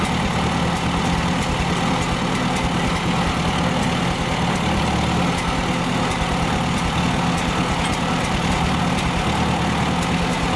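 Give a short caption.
Old tractor's engine running steadily while it works its front-end loader.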